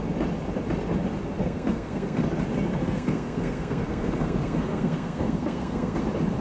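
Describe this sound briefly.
Passenger coaches of the Connecting Europe Express rolling past on the rails.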